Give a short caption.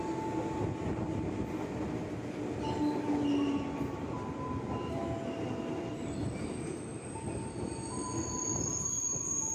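Electric commuter train running on the rails, with continuous rumbling wheel noise.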